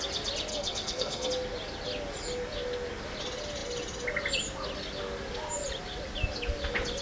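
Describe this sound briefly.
Several wild birds singing at once in spring.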